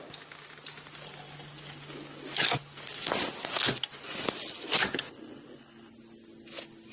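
Glossy slime being stretched, poked and squeezed by hand: sticky crackles and wet pops, with three loud, sharp snaps about two and a half, three and a half and four and a half seconds in.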